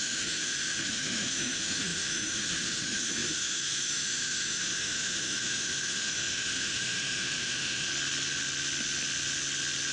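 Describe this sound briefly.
Paramotor trike's engine and propeller running steadily at one high pitch in flight, with wind rushing over the microphone.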